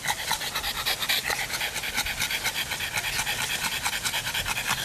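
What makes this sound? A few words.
dog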